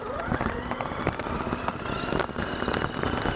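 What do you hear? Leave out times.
Electric RC car motor whining, rising in pitch as it speeds up, over dense crackling and splashing of tyres churning through a muddy puddle, heard up close from a camera mounted on the car.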